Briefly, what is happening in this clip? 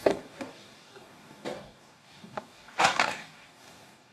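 Cardboard toy box and its plastic packaging being handled and opened.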